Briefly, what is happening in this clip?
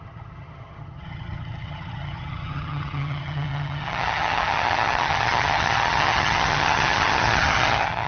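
2002 Mercedes-Benz SL55 AMG's supercharged V8 running on the move.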